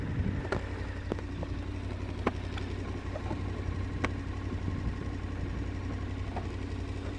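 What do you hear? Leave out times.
KTM 1290 Super Adventure's V-twin idling steadily while the bike stands still, with scattered light clicks and knocks from the helmet and its camera being handled.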